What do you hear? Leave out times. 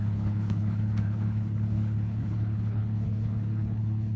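Mazda RX-7 FC's 20B three-rotor rotary engine running at steady revs, heard from inside the cabin, a low, even note that holds its pitch.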